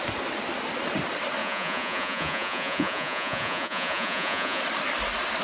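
Creek water flowing steadily: an even rush of water, with one short tap about two and a half seconds in.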